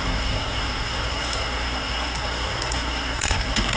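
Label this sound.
clicks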